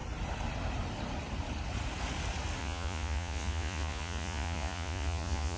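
Small sea waves lapping and washing over rocks and pebbles at the shoreline, with wind buffeting the microphone as a steady low rumble.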